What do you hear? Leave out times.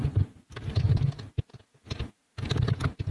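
Typing on a computer keyboard.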